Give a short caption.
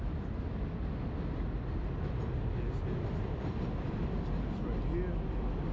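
Loud, steady city street noise with a deep rumble throughout, the kind made by traffic and the elevated train on Roosevelt Avenue.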